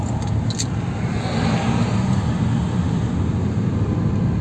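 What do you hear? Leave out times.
Steady low rumble of a car driving, engine and tyre noise heard from inside the cabin.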